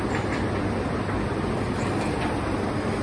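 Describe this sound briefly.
John Deere tractor's diesel engine running, heard from the driver's seat.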